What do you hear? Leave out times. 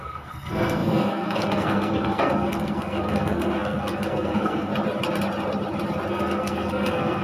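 Workshop machine noise: a steady low hum throughout.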